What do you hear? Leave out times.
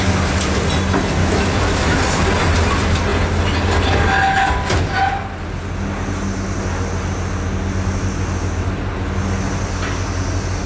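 Truck engine running steadily while the raised bed of a dump trailer tips out its load.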